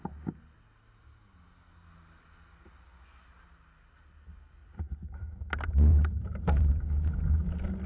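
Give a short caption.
Bicycle-mounted camera picking up road rumble and rattling: fairly quiet with a couple of clicks while the bike waits at a stop.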